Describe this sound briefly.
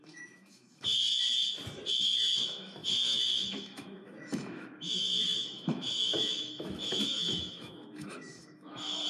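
A System Sensor SpectrAlert Advance fire alarm horn is sounding the temporal-three evacuation pattern: three high-pitched beeps.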